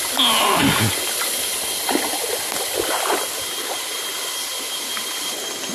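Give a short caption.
Outdoor riverbank background.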